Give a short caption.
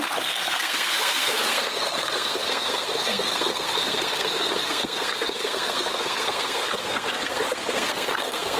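Shallow stream running steadily over stones, with irregular splashing as a woven bamboo basket is worked through the water and hands reach in among the freshwater mussels.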